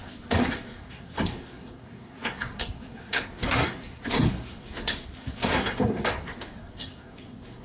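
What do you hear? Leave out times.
Wooden kitchen cabinet door knocking and rattling as a cat hangs from it and scrabbles against the cabinet and microwave.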